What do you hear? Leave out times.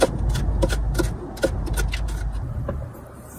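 A run of light, irregular clicks and taps, about a dozen, from tableware being handled at a table.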